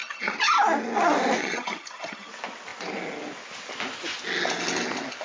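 Young Labradoodle puppies whining and crying: a loud cry that falls in pitch about half a second in, then softer whines.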